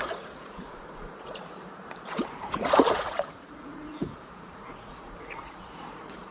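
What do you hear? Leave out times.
Scattered water splashes and sloshing beside a plastic kayak as a smallmouth bass is landed by hand.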